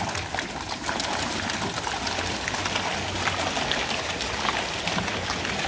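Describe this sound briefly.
Fish splashing and churning at the water's surface while they feed, a steady watery patter like a trickle.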